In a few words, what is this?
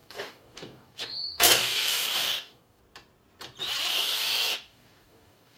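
cordless drill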